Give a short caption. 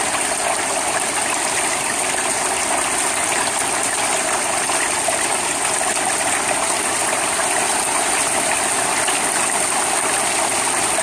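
Steady rain falling on a wet asphalt-shingle roof and its gutter: an even hiss with many fine drop ticks through it.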